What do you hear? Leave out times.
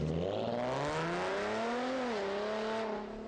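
Sports coupe's engine revving hard as it pulls away.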